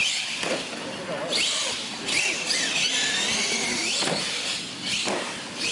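Electric motor of a radio-controlled monster truck whining, rising and falling in pitch as the truck speeds up and slows, with a few sharp knocks along the way.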